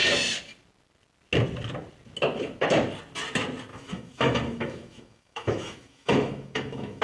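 Bent sheet-steel dashboard panel being fitted into a stripped car shell: a string of irregular knocks and scrapes as the panel bumps and slides against the metal body.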